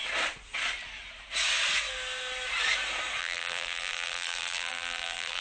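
Remote-control stunt car's small electric motors whirring as it drives across a tiled floor. A short burst at the very start is followed by a lull, and the motors pick up again about a second in and keep running steadily.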